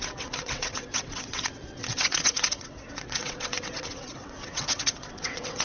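GAN 356 Air M magnetic speed cube being turned rapidly by hand: quick runs of plastic clicks and rattles as the layers turn, busiest about two seconds in and again near the five-second mark. The cube is being test-turned after its corner magnets were pressed in to cure a catching noise.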